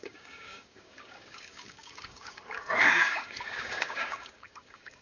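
Water splashing and running off a big common carp as it is lifted out of the lake, loudest in a burst about two and a half seconds in, with quieter trickling around it.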